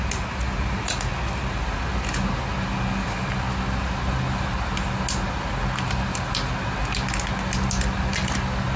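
Scattered sharp clicks and ticks of a black strip of material being handled and bent by hand, a dozen or so, bunched between about five and eight seconds in. Under them runs a steady low hum of background noise.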